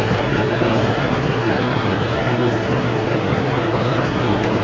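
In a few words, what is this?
traffic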